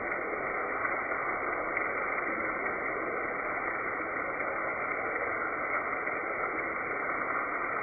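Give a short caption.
Rain shower head running, water falling into a tiled shower.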